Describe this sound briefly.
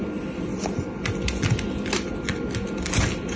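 A kitten moving under a plastic-backed absorbent pad, making it crinkle and rustle.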